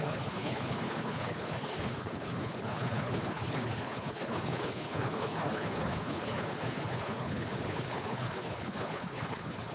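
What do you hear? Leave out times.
Steady wind buffeting the microphone over the rush of sea water, heard from the deck of a moving ferry.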